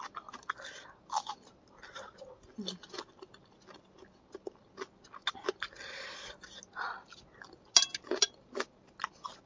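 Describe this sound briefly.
Close-miked chewing and wet mouth sounds of a person eating spicy noodles and raw cucumber, with crunching and many small sharp clicks.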